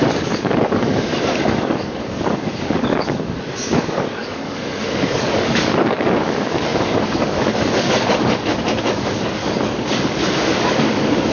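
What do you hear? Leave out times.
CN double-stack intermodal container train passing close at speed: steel wheels rolling on the rails in a steady, loud rumble, with brief high wheel squeals now and then.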